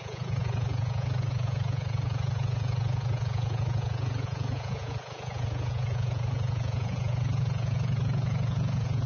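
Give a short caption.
Motorboat engine running steadily under way while towing an inflatable tube, with wind and water rushing.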